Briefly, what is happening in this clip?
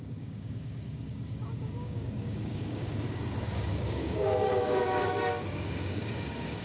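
Norfolk Southern freight train's diesel locomotives passing close by, their engine and wheel rumble growing louder.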